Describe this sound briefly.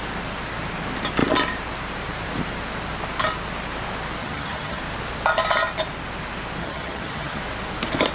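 Steady rush of a mountain valley stream, with a few short clinks and knocks scattered through it.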